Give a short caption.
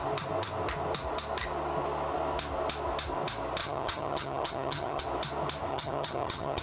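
Hand hammer striking red-hot 1¼-inch steel rebar on an anvil, drawing out a blade.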